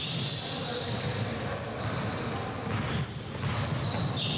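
Indoor basketball game: a basketball bouncing on the court, with the echo of a large gym hall.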